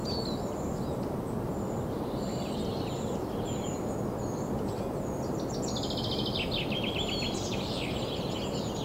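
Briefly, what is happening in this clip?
Several songbirds singing, with short chirps and trilled phrases coming again and again, over a steady low rushing background noise of open countryside.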